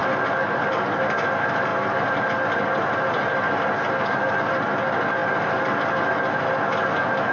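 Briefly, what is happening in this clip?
Metal lathe running under power, its chuck and gearing giving a steady, even whir, while a threading tool takes a light scratch cut on the workpiece.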